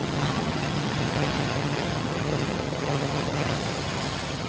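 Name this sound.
ocean waves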